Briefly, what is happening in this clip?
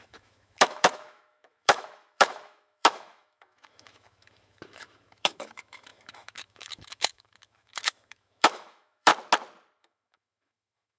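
Close pistol gunshots, about fifteen in all, fired as singles and quick pairs with short pauses between strings.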